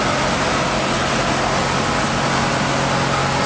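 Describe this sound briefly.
Industrial wide-belt sander (MMTOOLS MTWCS1000) running steadily with its dust extraction, sanding a poplar snowboard core fed through on the conveyor.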